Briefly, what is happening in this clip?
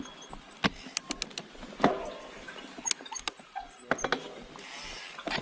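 Mountain bike rolling slowly over a dirt forest path: irregular clicks, knocks and rattles from the bike, with a faint hiss of tyres on the ground.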